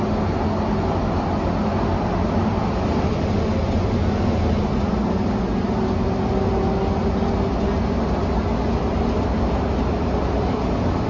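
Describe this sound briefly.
Steady drone of a Scania K320UA articulated city bus's engine and running gear, heard from inside the passenger cabin.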